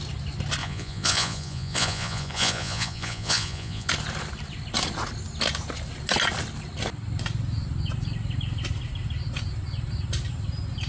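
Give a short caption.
Irregular sharp snaps and knocks of hand garden work: leafy green plants having leaves broken off and a hoe striking the soil, over a steady low hum.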